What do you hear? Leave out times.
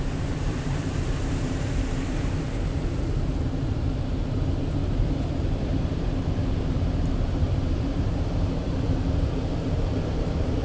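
Automatic car wash machine running, heard from inside the car: a steady low mechanical rumble with a droning hum.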